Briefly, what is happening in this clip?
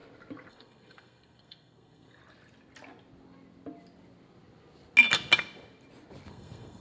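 Milk poured from a bottle into a blender jar.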